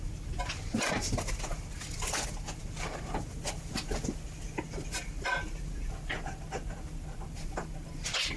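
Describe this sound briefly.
Brick pavers knocking and clacking as they are lifted and set down on a rack, in a dozen or so irregular sharp knocks.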